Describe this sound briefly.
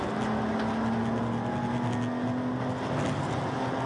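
Cabin sound of a BMW Z4 Coupe (E86) race car's straight-six engine under hard acceleration, rising steadily in pitch, with steady road and wind noise.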